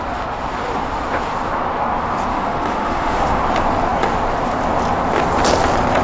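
Steady outdoor background noise with a low rumble and a few faint clicks.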